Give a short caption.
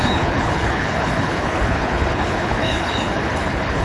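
A steady low rumbling noise.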